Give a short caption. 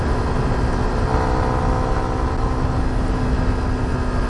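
Yamaha Sniper underbone motorcycle's single-cylinder engine running on the move, under heavy wind rumble on a helmet-mounted microphone.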